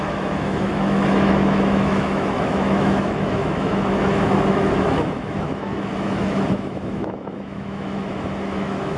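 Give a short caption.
The 400-metre container ship MOL Truth passing close by under way: a steady low engine hum over a rush of wind on the microphone.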